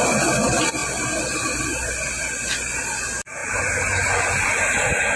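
Steady, even hiss of workshop background noise after the lathe has stopped, with a brief dropout about three and a half seconds in.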